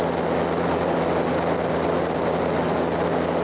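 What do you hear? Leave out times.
Twin-engine seaplane in flight: the steady drone of its engines and propellers over an even rush of air.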